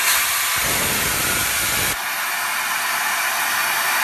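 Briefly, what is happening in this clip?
High-pressure breathing air hissing steadily out of the opened fill valve as the cascade system's fill line bleeds down toward zero pressure.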